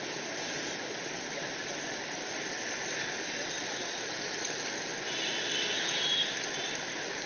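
Steady outdoor noise with light water sounds as a dog swims to the bank; a little over five seconds in comes a short, slightly louder spell of splashing, dripping and clicks as the dog climbs out of the water with a toy in its mouth.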